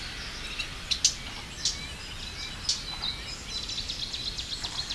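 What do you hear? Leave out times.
Small birds chirping and calling faintly, many short falling chirps in quick succession.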